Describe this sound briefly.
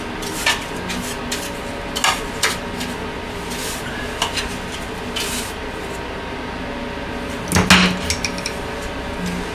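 Scattered clicks and knocks of hard plastic being handled and set down on a desk: 3D-printed model trees and a snap-off utility knife.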